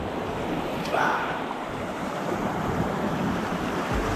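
Sea swell washing over a rocky shore, a steady rush of water with a slightly louder wash about a second in, and wind on the microphone.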